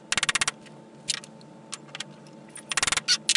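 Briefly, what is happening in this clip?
Steel universal-joint parts clinking and clicking against each other and the bench vise as the joint is put back together.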